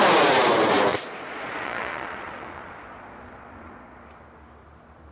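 A high-power model rocket's J-250 solid motor at liftoff: a loud, harsh roar that cuts off suddenly about a second in as the motor burns out. Then a rumbling echo off the surrounding trees fades away over the next few seconds.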